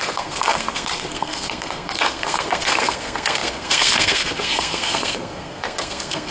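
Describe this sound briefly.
Paper envelope being handled and a booklet slid out of it.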